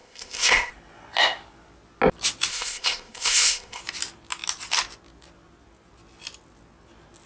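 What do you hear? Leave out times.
A small metal spatula spreads soft almond cream into pastry-lined tart rings, making scrapes and soft squishes.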